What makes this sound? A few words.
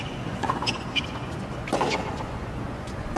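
tennis ball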